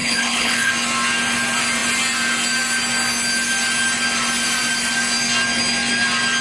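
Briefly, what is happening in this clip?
Steady hum of woodshop machinery running, with a constant tone and no cuts or bursts.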